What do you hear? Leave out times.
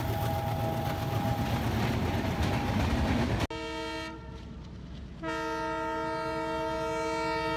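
Indian Railways locomotive horns blowing long blasts in three separate takes.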